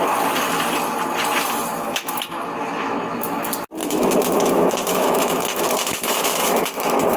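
Charcoal forge fire burning hard under forced air: a steady rushing with crackling and popping from the coals. It cuts out for an instant about halfway through.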